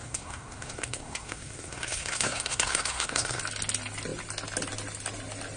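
Puris deep-frying in hot oil in an iron kadhai: steady sizzling with many sharp crackles and pops, busiest around the middle as the puris are turned with a wire skimmer.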